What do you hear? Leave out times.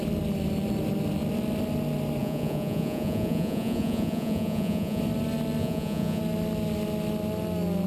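DJI Flame Wheel F450 quadcopter's motors and propellers whirring close to the onboard camera, a loud hum made of several pitches. The pitches hold steady.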